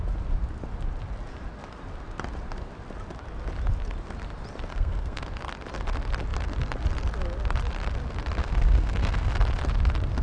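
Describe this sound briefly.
Rain pattering steadily in many small drop ticks.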